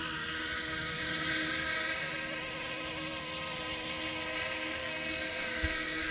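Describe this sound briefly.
YXZNRC F09-S scale UH-60 Jayhawk RC helicopter flying low: a steady electric motor and rotor whine whose higher pitch slowly rises and falls as it manoeuvres.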